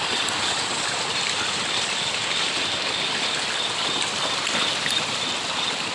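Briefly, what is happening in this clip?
Steady rush of irrigation water flowing across a field, with a few faint ticks.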